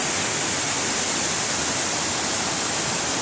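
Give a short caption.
Whitewater rapids and a small waterfall rushing over rock slabs and boulders: a steady, loud, dense hiss of falling water, shifting slightly in tone a few times.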